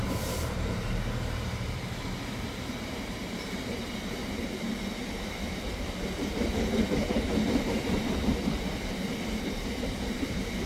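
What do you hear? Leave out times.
A train running past on the line.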